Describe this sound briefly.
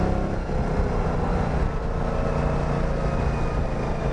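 BMW C650 GT maxi-scooter's parallel-twin engine running under way through its automatic belt drive.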